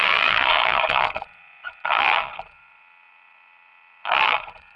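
Radio-controlled toy car's electric motor and drivetrain running, heard up close from the car itself. It cuts out about one and a half seconds in. Then come two short bursts of the motor about two seconds apart, with a faint steady high whine in between.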